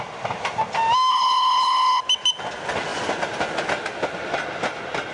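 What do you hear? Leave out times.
Steam tram locomotive and its wagons passing on the rails, wheels clicking steadily over the track.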